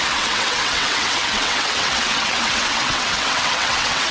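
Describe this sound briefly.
Water of a rocky mountain stream running steadily over boulders, an unbroken rushing hiss.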